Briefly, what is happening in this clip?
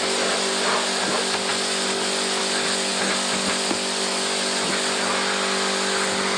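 Pressure washer running steadily: a constant motor hum over the hiss of the water spray.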